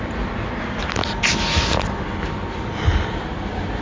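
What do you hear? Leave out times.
Handling noise over a steady background hiss.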